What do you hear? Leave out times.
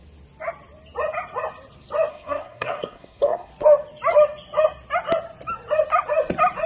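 Repeated short, high yelping calls from an animal, coming in bursts of several at a time with pauses between them.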